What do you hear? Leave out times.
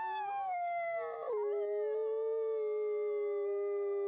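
Gray wolf howling.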